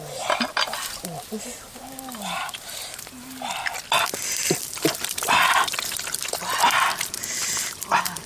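Water poured over a cow's leg being washed, with bursts of splashing and scraping and sharp clicks, in the second half. Before that come a few short, low, pitched sounds like an animal's or a person's grunts.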